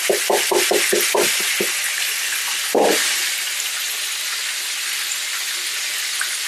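A seasoning shaker shaken over a frying pan, a quick run of about eight taps, then a single louder knock about three seconds in. Under it a faint steady sizzle of perch fillets frying in butter.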